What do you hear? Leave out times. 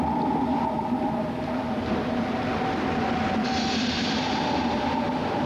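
Sea surf: a steady rushing wash of waves under a few held, slowly shifting low tones.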